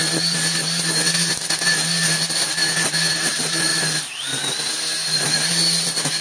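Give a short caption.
String trimmer running steadily as it cuts through long grass, with a high whine over a lower hum. Its pitch dips and climbs back a few times as the line bites into thick grass and frees up again.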